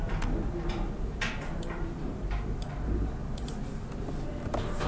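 Irregular clicks of a computer mouse and keyboard, some in quick pairs, over a low steady hum.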